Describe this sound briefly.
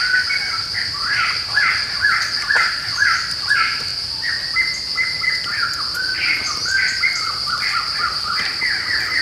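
Forest ambience: many birds calling in quick runs of short repeated notes, over a steady high-pitched insect drone.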